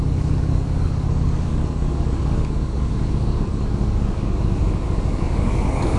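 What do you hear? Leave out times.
A 2001 Harley-Davidson Heritage Softail's Twin Cam V-twin engine running steadily at cruising speed, heard from the rider's position under wind and wet-road tyre hiss.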